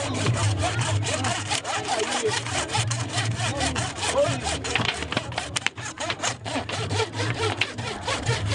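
A hand saw cutting through the bones of a butchered animal's ribcage and backbone in quick, steady back-and-forth strokes.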